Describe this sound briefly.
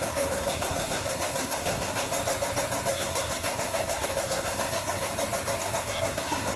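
5/8-scale Wood Brothers steam traction engine running steadily while under way.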